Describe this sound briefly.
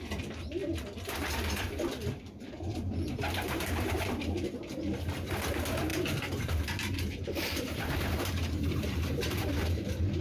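Racing pigeons cooing continuously in an enclosed loft, with intermittent stretches of hiss-like noise over the coos.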